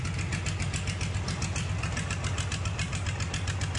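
Allis-Chalmers tractor diesel engine running steadily just after starting, with an even, rapid clatter. The owner suspects the engine lacks good compression.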